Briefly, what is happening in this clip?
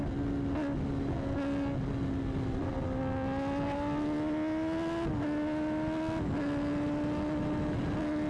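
Kawasaki ZX-10R inline-four superbike, fitted with an SC-Project S1 full-system titanium exhaust, running under way. Its engine note climbs slowly and steadily.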